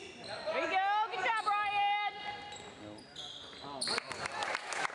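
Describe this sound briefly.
Indoor basketball game sounds on a hardwood gym court: the ball bouncing as players dribble, sneakers squeaking in short sharp chirps, and spectators' voices throughout.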